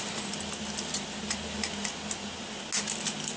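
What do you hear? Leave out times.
Scattered light clicks and knocks as a circuit board and hand tools are handled on a workbench.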